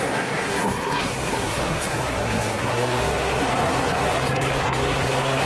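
Small tractor's engine running steadily while it manoeuvres, with a brief knock about half a second in.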